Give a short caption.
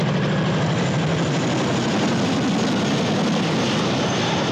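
An outboard motor on a military boat runs at speed.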